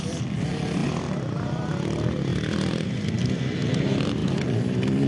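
Motocross dirt bike engines revving as riders pass on the dirt track. The pitch rises and falls with the throttle, and it gets a little louder near the end as a bike comes close.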